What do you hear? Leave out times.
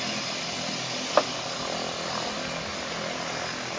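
Turboprop floatplane's engine and propeller at takeoff power on its takeoff run, a steady turbine whine over propeller noise that slowly fades as the plane pulls away.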